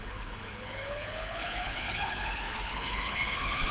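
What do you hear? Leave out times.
Electric go-kart's motor whining from the driver's seat, rising in pitch as it speeds up and falling as it slows for the corners, several times over, with a steady low rumble of wind and tyres underneath.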